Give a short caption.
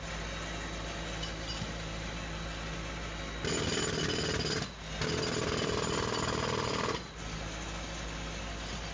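Pneumatic jackhammer breaking up a concrete walkway in bursts.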